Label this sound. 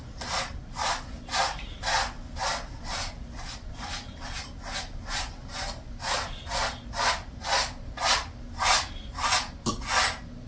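dog brushing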